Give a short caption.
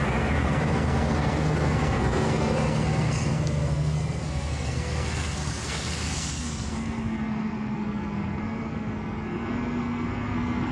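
Claas Axion 930 tractor's six-cylinder diesel engine running steadily under load while pulling a reversible plough through maize stubble; its note dips and rises slightly now and then.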